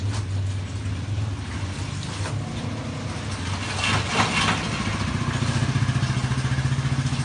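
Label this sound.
motor vehicle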